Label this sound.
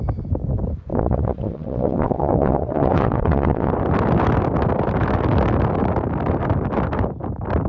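wind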